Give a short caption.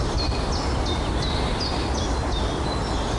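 Woodland ambience: small birds singing and chirping in quick repeated high phrases over a steady low rumble.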